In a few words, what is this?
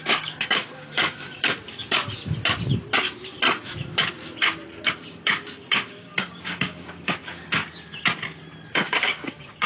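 shovel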